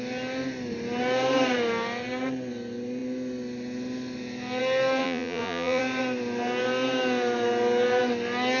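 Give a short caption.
Snowmobile engine running under load through deep powder, its pitch mostly steady with small rises and falls.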